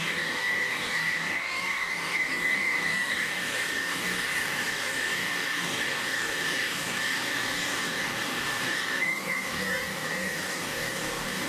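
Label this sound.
power tool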